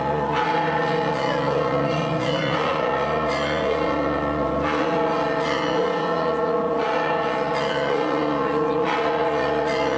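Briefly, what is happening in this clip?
Church bells pealing, with frequent strikes ringing into one another in a continuous clangour. A crowd's voices murmur underneath.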